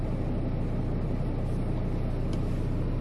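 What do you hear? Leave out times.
Renault Duster's engine heard from inside the cabin, running with a steady low hum at idle.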